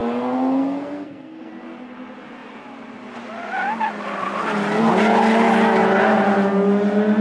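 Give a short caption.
Rally car running hard through a tarmac corner.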